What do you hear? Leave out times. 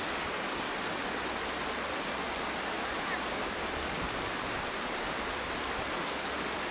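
Shallow river water rushing steadily over rocks and around a line of stone stepping stones.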